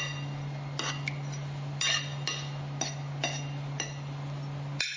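A metal spoon clinking against dishes while salad is spooned onto a plate: about nine short, ringing clinks, roughly one a second, the sharpest one near the end.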